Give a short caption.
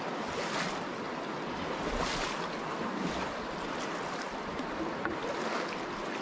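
Shallow river water rushing over stones and around wading legs.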